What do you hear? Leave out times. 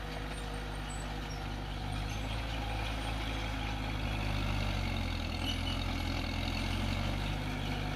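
Heavy diesel engine of a bulldozer running as it works, its note stepping down and back up several times, with a few short knocks of metal and rock.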